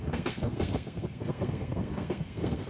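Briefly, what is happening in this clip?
Passenger train running at speed, heard from an open coach door: loud, steady wheel and carriage clatter with wind noise.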